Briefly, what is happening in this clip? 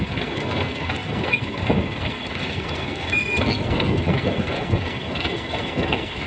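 A fishing boat's engine running steadily, with choppy waves splashing and slapping against the hull. Occasional short high squeaks come through the rumble.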